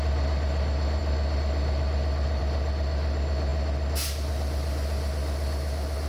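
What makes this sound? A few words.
diesel locomotive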